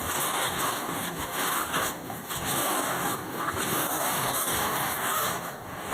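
Nylon carry bag rustling and rubbing as it is worked down off a folded camping chair, in several soft swells, the fullest about four seconds in.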